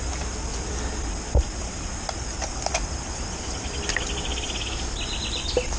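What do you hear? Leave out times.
Outdoor handling noise.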